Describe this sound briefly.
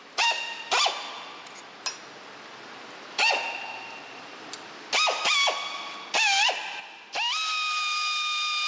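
Pneumatic straight die grinder triggered in short bursts, each spinning up into a high whine.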